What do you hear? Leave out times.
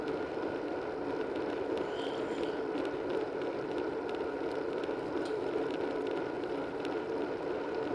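Steady rushing ride noise from a camera mounted low on a moving bicycle: wind over the camera and tyres rolling on the road, with a few faint ticks.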